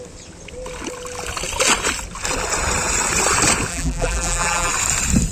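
Wet cast net being hauled up out of a pond, water splashing and streaming off the mesh. It builds from about a second in, with two brief sharper sounds along the way.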